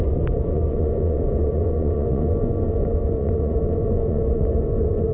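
Steady rush of wind and wet-road noise on the camera of a bicycle riding in the rain, with a constant hum running through it. There are a couple of light ticks about half a second in.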